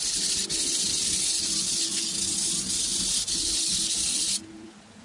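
Single-bevel kitchen knife being ground on a wet 1000-grit whetstone: a steady, high-pitched hiss that cuts off abruptly near the end.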